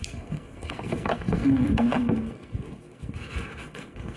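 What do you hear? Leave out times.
Cardboard inserts of a smartphone retail box and an earphone cable being handled.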